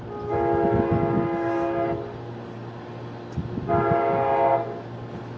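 Amtrak Pacific Surfliner locomotive horn sounding twice from the approaching train: a long blast of about a second and a half, then a shorter one about two seconds later.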